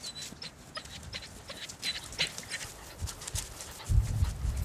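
A dog running across grass close to the microphone, its breathing and movements making short clicks and a few brief squeaks. About four seconds in, a loud low rumble of thuds starts as it reaches the microphone.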